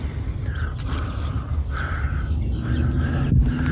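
A bird calling faintly in the distance, a short call repeated about five times, over a low rumble of handling and wind on the microphone. One sharp thump about three and a half seconds in.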